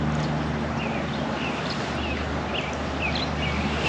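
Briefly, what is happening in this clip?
Scattered faint bird chirps over a quiet outdoor background.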